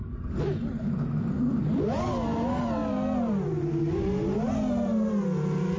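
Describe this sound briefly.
Brotherhobby T1 2205 motors and Ethix P3 props of an FPV freestyle quadcopter whining, the pitch rising and falling with each throttle change.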